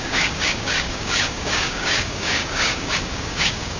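Bristle paint brush working oil paint in quick, even back-and-forth scrubbing strokes, about three a second, a faint rhythmic rasp.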